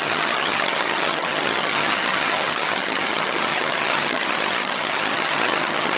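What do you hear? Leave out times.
Swollen, muddy floodwater rushing steadily down a small stream after heavy rain.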